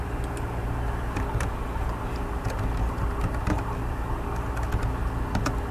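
Typing on a computer keyboard: irregular key clicks, a dozen or so, over a steady low hum.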